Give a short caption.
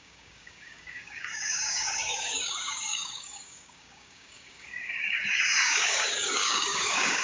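Road traffic.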